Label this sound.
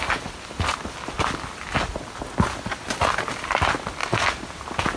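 footsteps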